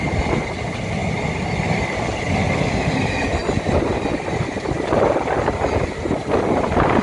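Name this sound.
train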